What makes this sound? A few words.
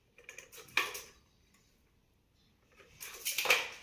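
power tool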